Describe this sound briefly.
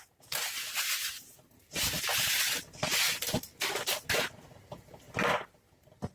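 Plastic packet rustling in short, irregular bursts as a seasoning is shaken out over a pot of vegetables in sauce.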